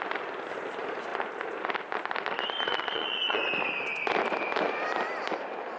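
Fireworks bursting: a dense run of crackles and bangs, joined about two and a half seconds in by a high whistle that slowly drops in pitch for a couple of seconds. The bursts die away about five and a half seconds in.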